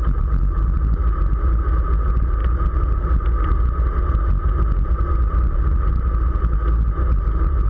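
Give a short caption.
Wind buffeting the microphone of a camera riding on a road bicycle at speed: a loud, steady low rumble with a constant mid-pitched hum running through it.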